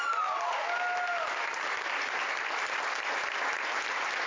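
Theatre audience and cast applauding steadily, with a few cheering voices calling out in the first second and a half.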